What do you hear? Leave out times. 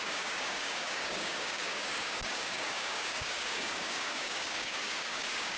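Strings of firecrackers exploding continuously at close range, the bangs so dense that they merge into one steady, loud crackle without separate reports. The sound is distorted by an overloaded microphone.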